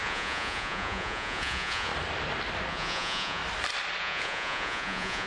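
Ice hockey play heard from rinkside: a steady scraping hiss of skates on the ice, with a few sharp stick-and-puck clacks about four seconds in.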